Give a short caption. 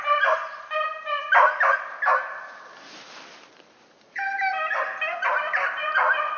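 Beagles baying while running a hare's track: loud, overlapping bursts of hound voices from more than one dog, a sign the pack is on a hot chase.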